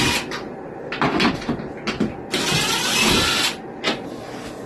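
Cordless drill running in two short bursts, one right at the start and another of about a second from about two and a half seconds in, driving screws out of a plywood floor panel.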